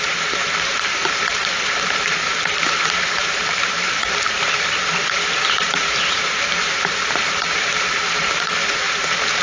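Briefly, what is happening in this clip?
Steady rain falling, an even hiss of patter.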